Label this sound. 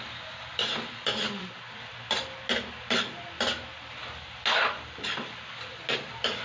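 wok stir-frying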